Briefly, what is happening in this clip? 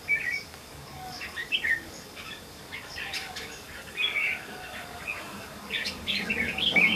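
Red-whiskered bulbuls singing.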